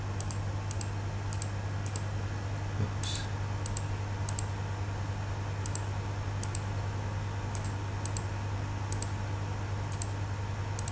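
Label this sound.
computer mouse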